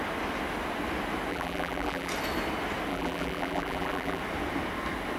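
Great Western Railway Class 387 electric multiple unit moving through the station: a steady noise of wheels on rail.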